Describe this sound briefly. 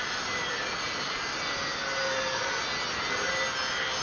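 Handheld angle grinder running steadily with its disc ground against a steel kukri blade: a continuous whine over the rasp of disc on metal.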